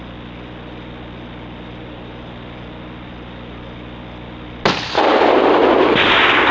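A single .223 Remington rifle shot from a Savage Model 12 bolt-action about five seconds in, sharp and sudden over a steady low hum, followed by nearly two seconds of loud rushing noise.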